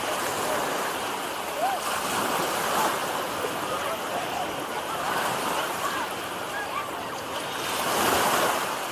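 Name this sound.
surf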